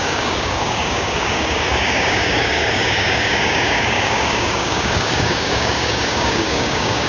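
Steady, even rushing noise of open-air ambience, with wind on the microphone.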